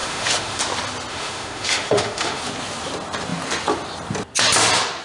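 A plywood box being handled on a wooden workbench: a few scattered wooden knocks and taps. Near the end there is a loud, short burst of hissing noise, about half a second long.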